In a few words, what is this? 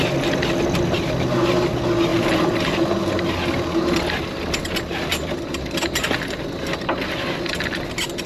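motor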